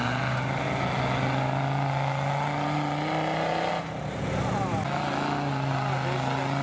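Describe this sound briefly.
Off-road 4x4 engine running under load as the vehicle climbs a muddy bank. The revs rise and fall slowly.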